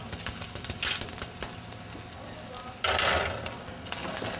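Frying in hot oil in a pan: a soft sizzle with many light clicks and scrapes of a utensil. About three seconds in comes a louder rush of sizzling as soaked glutinous rice goes into the garlic and oil.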